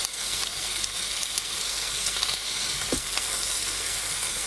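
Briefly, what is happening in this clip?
Meat sizzling steadily on a round Korean barbecue grill plate over a portable stove, a continuous high, hissing sizzle.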